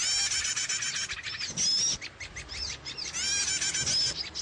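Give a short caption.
Bird-lure recording of many small songbirds calling at once: a loud, noisy tangle of rapid trills, chirps and short whistled notes, layered and repeating, made to draw wild small birds in close.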